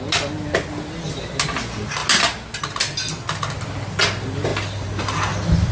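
Several sharp clacks of hard objects knocking together, a second or two apart, over a low steady hum.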